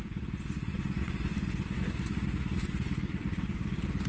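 Low, steady rumble of a distant motor running, with a few faint ticks.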